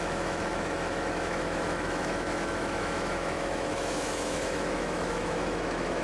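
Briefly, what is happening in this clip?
Plastic colour sorting machine running.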